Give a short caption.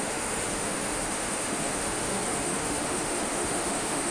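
Multi-head computerized embroidery machine running, a loud, dense, steady mechanical noise.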